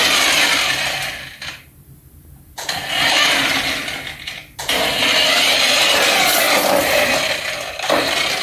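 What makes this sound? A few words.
RC car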